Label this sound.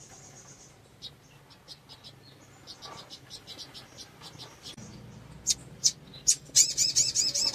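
sunbird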